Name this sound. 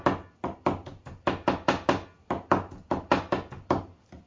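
knife chopping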